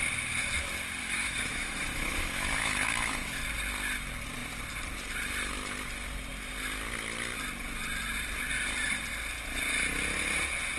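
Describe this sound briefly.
Off-road motorcycle engine running steadily at trail-riding speed, heard from on board.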